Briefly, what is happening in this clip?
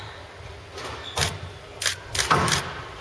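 Squash rally: the ball cracking off rackets and the walls of a glass-walled court in a series of sharp, irregularly spaced hits that echo through a large hall.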